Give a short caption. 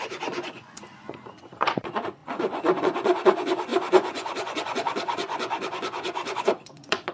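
Fine-toothed hand saw cutting into pine blocks in rapid back-and-forth strokes, in long stretches with short pauses.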